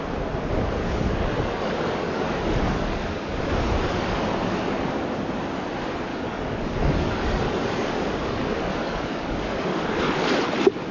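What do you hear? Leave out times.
Lake waves washing ashore in swells that rise and fall, with wind on the microphone.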